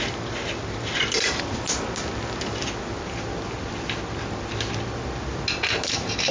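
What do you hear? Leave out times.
Small steel parts of a bicycle front hub clicking and clinking as the hub is taken apart and the axle drawn out.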